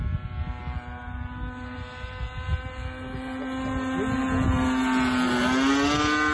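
Gasoline-converted Irvine 60 single-cylinder two-stroke engine of a radio-controlled Decathlon model plane, buzzing steadily in flight. It grows louder as the plane comes close, and its pitch rises about three-quarters of the way in, then holds higher.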